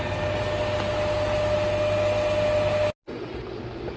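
Steady hiss with a faint, even hum running through it. It breaks off suddenly about three seconds in and gives way to a fainter hiss.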